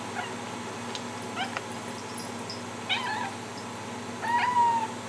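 Domestic cats meowing and chirping at birds they see outside: a few faint short chirps, then two louder meows about three and four seconds in. A steady low hum runs underneath.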